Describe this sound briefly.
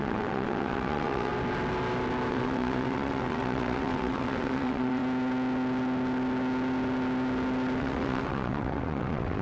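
Polaris XC 600 snowmobile's two-stroke twin engine at full throttle, heard from the rider's helmet.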